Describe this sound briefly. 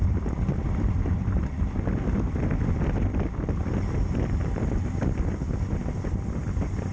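Wind buffeting a bike-mounted camera's microphone while cycling at speed: a steady low rumble.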